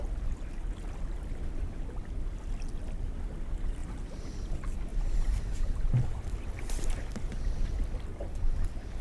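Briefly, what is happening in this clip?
Wind buffeting the microphone on an open boat at sea, a steady low rumble, with a few short clicks and rustles from handling fishing line and tackle.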